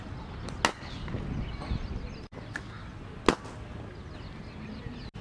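Two sharp cracks of a cricket bat striking the ball, about half a second in and again about three seconds in.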